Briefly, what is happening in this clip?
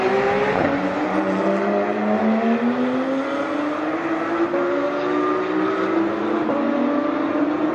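Supercar engines accelerating hard, the pitch climbing and dropping back with each upshift, in several runs that cut abruptly from one to the next.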